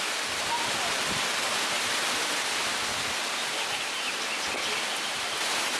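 Steady hiss throughout, with a few faint, short taps of a long metal tool on the scooter's battery terminal hardware, about half a second in and again near the end.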